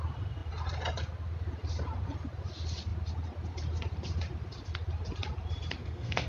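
Scattered light taps, scuffs and clicks of someone moving about on a tiled floor in flip-flops and handling small things, over a steady low hum.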